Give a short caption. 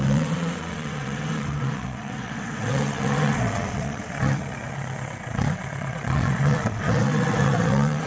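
Off-road jeep's engine revved hard again and again, its pitch swinging up and down as the driver works the throttle through mud and up a steep dirt climb.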